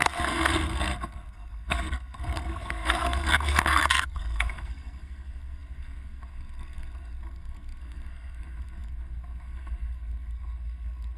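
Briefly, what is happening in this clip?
Off-road 4x4 crawling along a dirt trail with a steady low rumble, broken several times by loud rushing scrapes as brush drags along the side of the vehicle.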